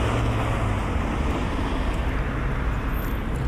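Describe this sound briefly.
A car passing by.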